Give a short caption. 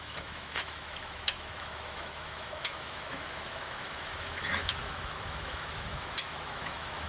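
Red high-lift jack being pumped to raise a sluice gate's pull rod.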